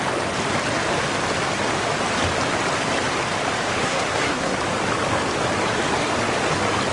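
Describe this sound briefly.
Shallow river running fast over rocks and small rapids: a steady rush of water.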